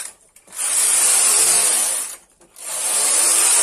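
A punch-card knitting machine's carriage is pushed by hand across the needle bed, knitting plain stockinette rows. Each pass is a steady mechanical rasp of about a second and a half: one ends just at the start, a full pass follows about a second in, and another begins near the end, with brief pauses at each turn.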